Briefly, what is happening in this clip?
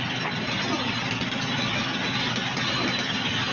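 A fishing boat's engine running steadily, with water splashing and churning as a brail net scoops tuna from the crowded seine net.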